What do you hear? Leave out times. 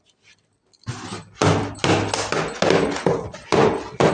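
Inflated latex balloon squeaking as hands rub and squeeze its skin, in a run of short, uneven squeals.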